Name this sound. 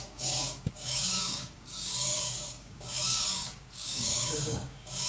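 servo motor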